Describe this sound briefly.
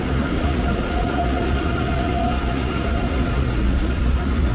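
Station-platform sound of a high-speed train standing alongside: a steady low rumble and hum with a few held tones.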